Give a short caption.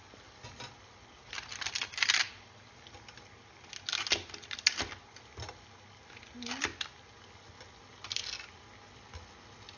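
Thin plastic dumpling tray crinkling and clicking as dumplings are pried out of its cells by hand, in about six short bursts with pauses between.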